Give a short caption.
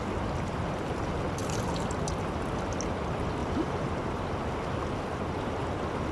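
A river running steadily over rocks, a constant rush of water, with a few faint light ticks.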